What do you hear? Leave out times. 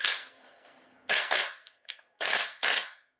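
WE-Tech gas blowback XM177 airsoft rifle firing about ten single shots at uneven intervals, each a sharp pop.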